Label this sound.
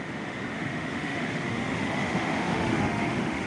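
surf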